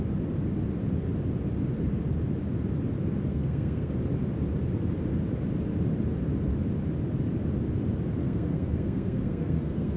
Parques Nacional Yendegaia, Magallanes y la Antártica Chilena, Chile - storm log - the watershed
Rockwell Kent Trail wathershed, wind SW 20 km/h, ZOOM F1, XYH-6 cap
Almost 100 years ago the artist and explorer Rockwell Kent crossed the Baldivia Chain between Seno Almirantazgo and the Beagle Channel via the Lapataia Valley. His documentation* of the landscape and climate is one of the first descriptions of this passage and serves as an important historic reference.
The intention of this research trip under the scientific direction of Alfredo Prieto was to highlight the significance of indigenous traces present in Tierra del Fuego, inter-ethnic traces which are bio-cultural routes of the past (stemming from the exchange of goods and genes). In particular, we explored potential indigenous cultural marks that Rockwell Kent described, traces that would connect the ancestors of the Yagán community with the Kawesqar and Selk’nam in the Almirantazgo Seno area.
*Rockwell Kent, Voyaging, Southward from the Strait of Magellan, G.P. Putnam’s Sons/The Knickerbocker Press, 1924
Región de Magallanes y de la Antártica Chilena, Chile, 24 February 2021